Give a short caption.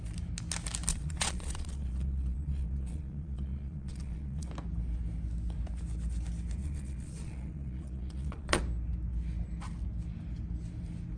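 Hands handling a smartphone, its box and a small plastic security sensor on a table.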